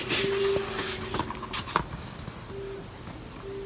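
A picture-book page being turned by hand: a soft paper rustle about half a second in, then a couple of faint clicks, in otherwise near silence.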